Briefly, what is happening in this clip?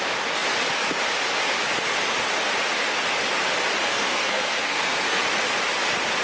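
Storm surf breaking on a sandy beach, mixed with wind buffeting the microphone: a loud, steady rushing noise.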